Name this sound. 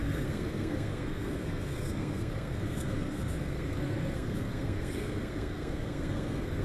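snooker balls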